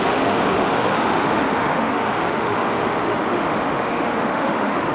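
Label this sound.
road traffic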